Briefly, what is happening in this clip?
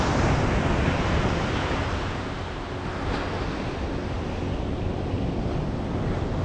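Ocean surf breaking and washing up on a sandy beach, swelling with each wave set.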